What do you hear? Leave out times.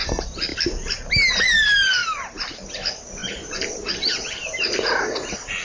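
Lizard buzzard calling.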